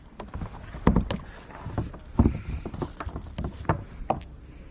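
Irregular knocks and splashes of a paddle working a small boat on the water, the two loudest about a second and two and a half seconds in.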